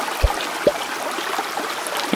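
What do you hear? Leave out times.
Running stream trickling steadily.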